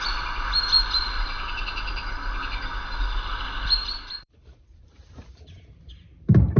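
Birds chirping and trilling over a steady outdoor hum, which cuts off abruptly about four and a half seconds in. Near the end come two or three loud noisy bursts.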